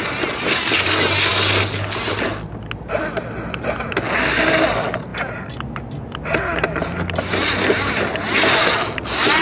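Toy RC truck's electric motor and gears whining in three surges as it drives, with its tyres grinding over sandy dirt. The sound is loudest as the truck passes close near the end.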